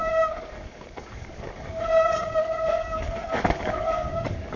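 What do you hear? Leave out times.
Mountain bike disc brakes howling with a steady high-pitched tone in repeated stretches.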